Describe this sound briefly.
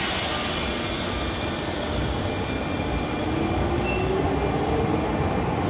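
JR West 201 series electric train pulling away from a station platform.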